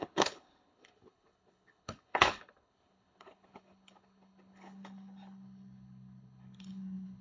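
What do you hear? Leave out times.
Clear hard-plastic model-coach display box and insert being handled and opened: a few sharp plastic clicks and knocks.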